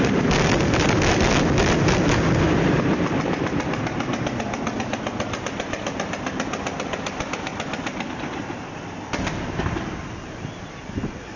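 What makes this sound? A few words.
fireworks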